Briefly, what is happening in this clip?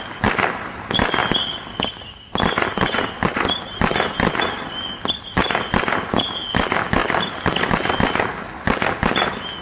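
Meteor Blitz 100-shot combination roman candle barrage firing.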